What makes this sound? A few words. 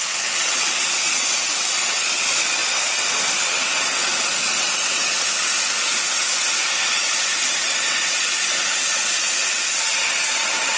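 jet aircraft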